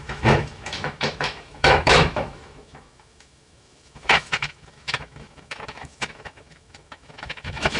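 Hands working a white molded plastic shower wall panel: scattered knocks, scrapes and rubbing. The loudest knocks come about one and a half seconds in and there is a sharp click a couple of seconds later.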